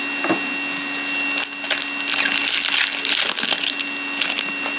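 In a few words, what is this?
card pack wrapper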